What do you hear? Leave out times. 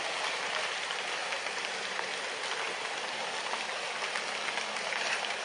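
Steady rain falling: an even hiss with scattered light ticks of single drops.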